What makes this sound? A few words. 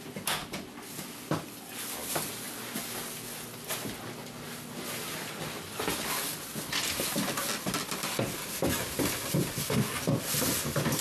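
door hardware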